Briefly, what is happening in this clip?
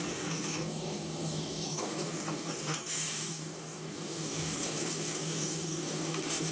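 ARC 800G coffee roaster's cooling tray running: a steady fan hum with the stirring arms sweeping freshly roasted beans around the metal tray in a continuous rattling rush.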